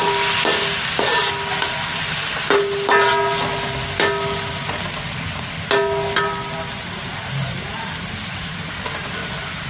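Pork frying with ginger in oil in a metal wok: a steady sizzle while a metal spatula stirs and knocks against the wok, about ten ringing clanks. The clanks stop about two-thirds of the way through, leaving a softer bubbling sizzle.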